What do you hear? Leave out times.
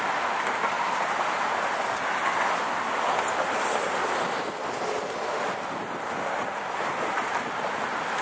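Road traffic passing on the bridge's roadway: a steady wash of tyre and engine noise that swells and fades as vehicles go by.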